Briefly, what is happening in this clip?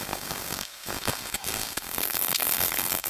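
Hand file scraping across a metal prop receiver clamped in a vise: uneven pushing strokes with short pauses between them.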